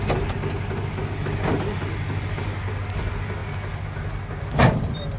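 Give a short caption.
Tractor diesel engine idling steadily while a trailer is uncoupled from its hitch. Several sharp knocks from the hitch are heard.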